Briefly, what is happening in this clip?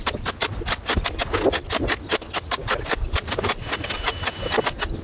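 Cordless drill driving 2.5-inch #10 self-tapping screws into pressure-treated pine decking boards: a long run of rapid clicking.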